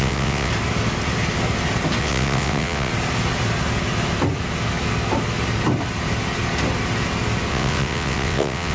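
Steady drone of an engine running, with a few light clicks over it.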